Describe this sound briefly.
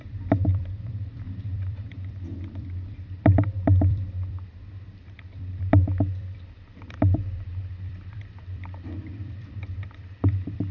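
Water sloshing under a floating ferry landing, a low rumble that swells and fades, with sharp knocks and thuds at uneven intervals as the landing shifts.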